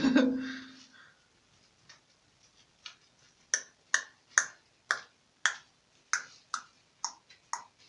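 Sharp plastic clicks, about two a second, starting about two and a half seconds in, as strands of hair are pulled through the holes of a plastic highlighting cap. A short loud sound comes at the very start.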